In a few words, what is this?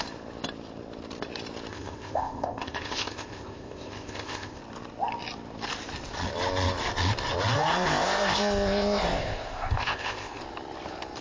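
handsaw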